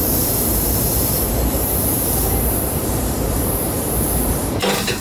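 Steady street noise: a low rumble under a high hiss. About four and a half seconds in it breaks off with a sharp knock, and the quieter sound of a restaurant kitchen follows.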